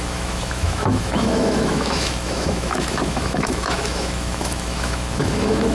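Thin Bible pages rustling and being turned on a pulpit, picked up close by the pulpit microphone: two spells of soft paper rustling with a few light clicks, over a steady low electrical hum.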